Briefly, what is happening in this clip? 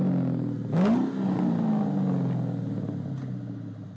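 Ford Mustang V8 idling low.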